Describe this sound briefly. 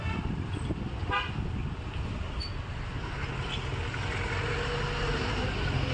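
Busy street traffic with the steady rumble of motorbike, auto-rickshaw and car engines close by. There are a few short horn toots.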